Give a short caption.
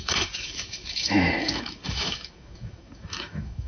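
Paper capsule being torn and peeled off the neck of a whisky bottle: a series of small crackles and rips.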